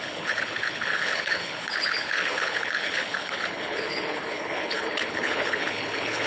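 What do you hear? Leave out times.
Bicycle riding along: a steady rush with rapid small clicks, and short high chirps of birds here and there.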